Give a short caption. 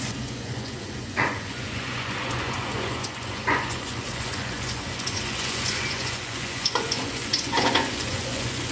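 Rose cookie batter deep-frying in hot oil in a wok: a steady sizzle, with scattered metal clicks as the cookies are turned and lifted out with tongs.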